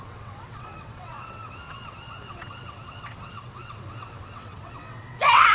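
A bird calling faintly in a fast run of short rising-and-falling notes, followed near the end by one short, loud call.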